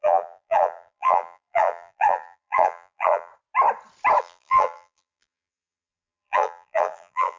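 Young English coonhound barking treed at the base of a tree: short, even barks about two a second for about five seconds, a brief pause, then three more. The steady tree bark is the sign she has a raccoon up the tree.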